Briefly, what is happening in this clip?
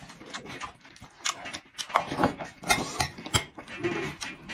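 Close-up eating sounds: a man chewing and slurping mouthfuls of rice and dried chilies, with a metal spoon clinking and scraping against a ceramic bowl in sharp clicks throughout.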